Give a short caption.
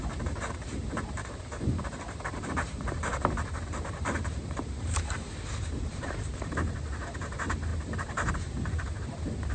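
Pen writing Chinese characters by hand on paper: quick, irregular scratches of the tip across the sheet, stroke after stroke with short breaks, over a faint low hum.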